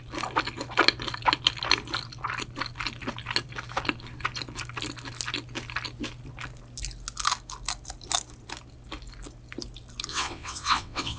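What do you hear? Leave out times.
Close-miked eating of shrimp pizza: crisp bites into the crust and continuous wet chewing, full of irregular crunches and crackles.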